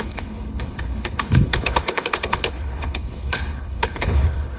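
Rocker switches on a Mazda Miata's center console clicked over and over in quick, uneven runs, with no motor running in response: the switch being tested does nothing.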